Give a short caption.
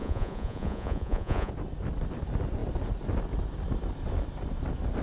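Wind rushing over the microphone as a Kawasaki ZZR250 motorcycle cruises at road speed, its parallel-twin engine mostly buried under the wind noise.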